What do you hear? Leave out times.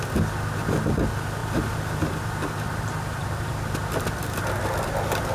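Gloved hands scooping and packing snow on a car's hood.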